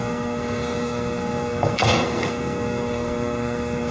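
Steady electrical mains hum, with a sharp click about two seconds in as the spinning reel is handled.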